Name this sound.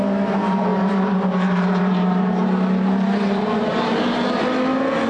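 race car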